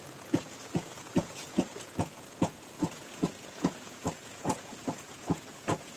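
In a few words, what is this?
rain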